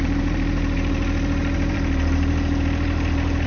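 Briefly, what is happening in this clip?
John Deere 2025R compact tractor's three-cylinder diesel engine running steadily at low revs.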